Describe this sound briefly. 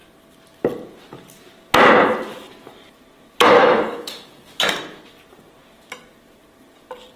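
A kitchen knife cutting up roast chicken on a wooden cutting board.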